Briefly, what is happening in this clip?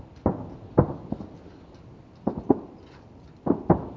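Distant aerial firework shells bursting: a long irregular run of sharp bangs, often in quick pairs or clusters, each trailing off briefly.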